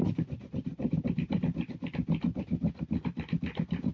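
A crayon rubbed hard back and forth across paper laid over a cardboard cutout: a steady run of quick scratching strokes.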